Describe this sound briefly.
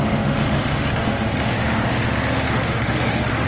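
The two-cylinder engine of a 1953 John Deere 40 tractor running with an even, pulsing beat.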